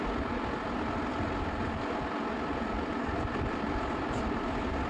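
Steady background hum like a running machine, with a few faint light clicks.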